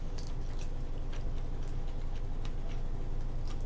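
Steady low hum of a washer-dryer running its drying cycle, with scattered small clicks and crackles of shellfish being peeled by hand and chewed.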